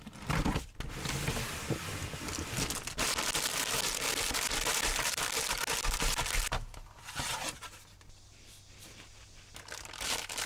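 Clear plastic bags of model-kit runners crinkling and rustling as they are handled in a cardboard box, loudest in the middle and quieter and more broken toward the end. There is a single thump about half a second in.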